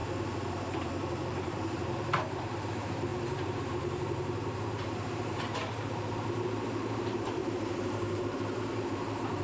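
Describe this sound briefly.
JCB backhoe loader's diesel engine running steadily as its hydraulic arm and bucket dig out soil.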